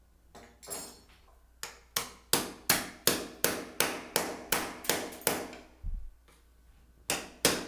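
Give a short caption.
Hammer driving a chisel to chip ceramic wall tile and its mortar bed from around a shower valve.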